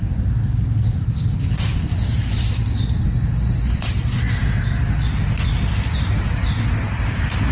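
A hand moving through and handling holy basil plants: four short sharp clicks about two seconds apart over a low steady rumble.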